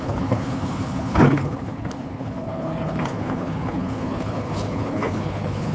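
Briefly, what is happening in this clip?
Komatsu hydraulic excavator's diesel engine running steadily as it digs.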